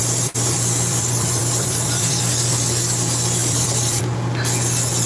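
Aerosol cooking spray hissing steadily from the can as it coats a baking pan, with a brief break about half a second in. The can is running low.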